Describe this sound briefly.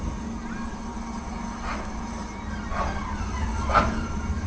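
Steam locomotive starting away: a steady hiss.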